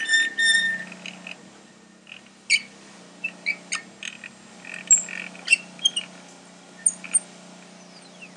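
Desktop CNC router milling a copper-clad PCB: a steady spindle hum under short chirping tones and sharp ticks from the stepper motors as the head moves, with one falling chirp near the end.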